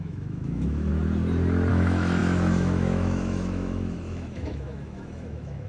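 A motor vehicle's engine passing close by on the street, growing loud about a second in, loudest around two to three seconds, then fading away.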